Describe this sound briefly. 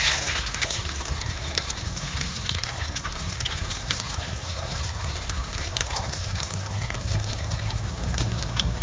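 Hot oil sizzling around ground-fish patties frying in a pot, a steady hiss dotted with many small pops and crackles, over a low steady rumble.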